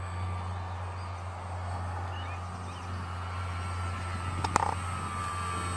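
Electric motor and propeller of a radio-controlled Multiplex Fun Cub floatplane flying overhead, over a steady low drone. A sharp click comes just after four and a half seconds in, and then the motor's whine rises in pitch.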